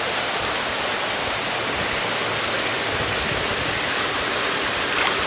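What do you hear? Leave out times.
Flowing river water making a steady rush.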